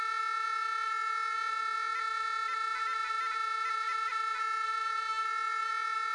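Two gyalings, Tibetan double-reed shawms, played together in the Drikung Kagyu style. They hold one long, steady reedy note, and from about two seconds in, quick ornamental grace notes flicker over it.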